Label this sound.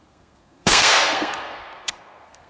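rifle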